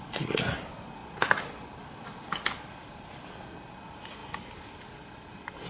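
A few faint clicks and light knocks as a billet aluminium carburetor is picked up and set down on shop towels over cardboard, about half a second, a second and a half, and two seconds in, with fainter ticks later over quiet room tone.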